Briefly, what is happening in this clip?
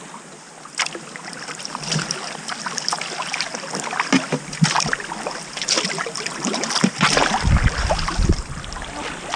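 Double-bladed kayak paddle stroking through creek water: irregular splashes and drips as the blades dip in and lift out, alternating sides.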